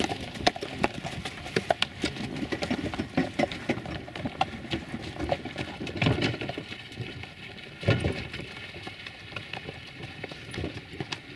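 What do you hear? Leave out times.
Two horses pulling a wooden farm cart.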